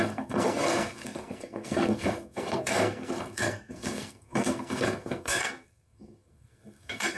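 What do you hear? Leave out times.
Metal spoon stirring and scraping against the sides and bottom of a large aluminium pot, working spice powders into a thick tomato-and-vegetable mixture: quick, repeated scrapes and clinks.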